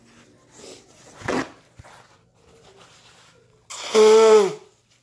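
A man blowing his nose hard into a paper towel, one loud honking blow lasting under a second about four seconds in, its pitch dropping at the end. His nose is running and blocked from the heat of a Carolina Reaper chip. A shorter, quieter snort-like breath comes about one and a half seconds in.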